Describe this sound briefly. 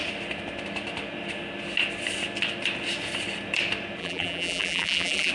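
Scattered light clicks and taps from a hand handling something close to the microphone, a few at a time, over a faint steady hum.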